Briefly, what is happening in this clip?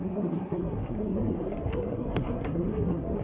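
Steady rumble of a 7¼-inch gauge electric miniature train's wheels running on the rails, heard from aboard.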